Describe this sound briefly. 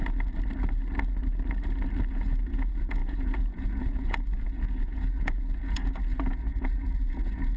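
Mountain bike rolling fast over a dirt singletrack, heard through the bike's own camera mount: a steady, loud rumble of tyres and frame, with frequent small knocks and rattles as it runs over bumps.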